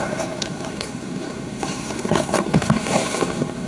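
Handling noise in a quiet room: a few faint knocks and sharp clicks, bunched together about two and a half to three seconds in, as the camera and the book are moved against each other.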